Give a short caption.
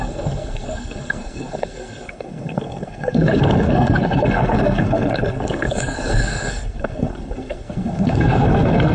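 Scuba diver breathing through a regulator underwater: a short hiss on each inhale.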